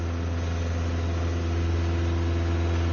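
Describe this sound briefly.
Cook's AC-3667T band sawmill running with a steady mechanical hum.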